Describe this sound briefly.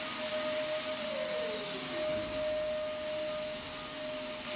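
Handheld electric fogger's motor running with a steady high whine.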